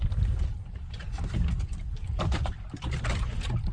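Steady low rumble of water and wind around a fishing boat at sea, with scattered small clicks and taps of plastic plates and a spoon being handled during a meal on deck.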